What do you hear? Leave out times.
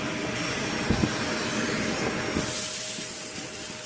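Vacuum cleaner running steadily with a bristle-brush nozzle, sucking up clumps of grey fluff from carpet, its motor holding a steady whine under the rush of air. Irregular crackles and rattles of debris going up the wand fill the first two-thirds.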